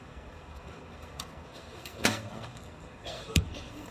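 A single recurve bow shot: the string's sharp release with a brief ring about two seconds in, then about 1.3 seconds later a sharp click as the arrow strikes the target.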